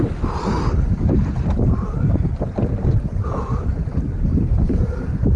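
Gusty wind buffeting the microphone, with water splashing and sloshing against the upturned hull of a capsized sailing dinghy.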